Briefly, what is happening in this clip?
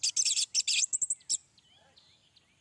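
Orange-headed thrush singing.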